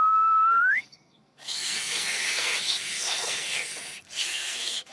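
Lip whistling: one clear note held for about a second that rises at the end. Then breathy blowing with no note, a long puff and two shorter ones: failed tries at whistling.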